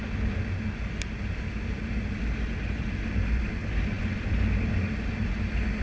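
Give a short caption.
Motorbike engine pulling away.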